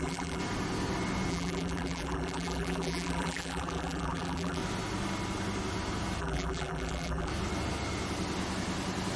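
Steady mechanical hum of a running semi-automatic PET stretch blow molding machine, with a short burst of hiss about three and a half seconds in.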